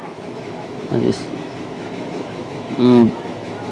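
A man makes two short voiced sounds, a faint one about a second in and a louder one about three seconds in, over a steady background rumble.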